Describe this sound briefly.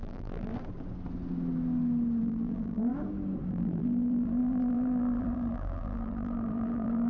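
Nissan Z33's VQ-series V6 heard from inside the cabin while drifting, pulling hard with its pitch rising and dropping again and again as the throttle is worked.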